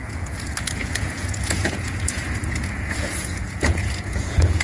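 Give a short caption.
Footsteps crunching and rustling through dry fallen leaves and brush.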